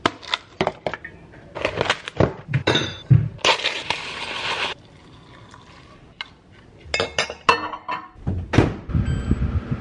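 Kitchen clatter from making breakfast: scattered clinks and knocks of a ceramic bowl, a glass measuring cup and a small jar on a countertop, with a rushing noise for about a second, three and a half seconds in, and heavier knocks near the end.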